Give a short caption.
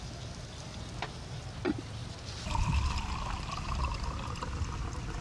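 Stirring and knocking inside a clay pot of simmering chicken soup, with many sharp clicks of a utensil against the pot over a steady hiss.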